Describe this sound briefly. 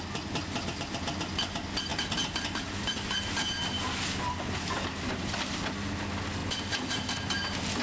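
Epiroc HB 4100 hydraulic hammer on a Hitachi ZX470LC-5 excavator breaking concrete in rapid, even blows over the steady drone of the excavator's diesel engine.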